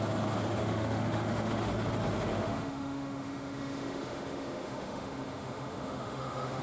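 Heavy diesel trucks pulling uphill on a wet road, with loud road noise; about two and a half seconds in this gives way to the quieter, steady drone of a Hino 500 truck's diesel engine climbing in fourth gear.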